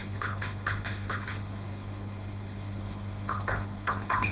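Celluloid-type table tennis ball clicks: a ringing ping at the start, then a string of light, evenly spaced ball bounces over the first second and a half. About three and a half seconds in comes a quick exchange of bat hits and table bounces, five sharp clicks in about a second. A steady low hum sits underneath.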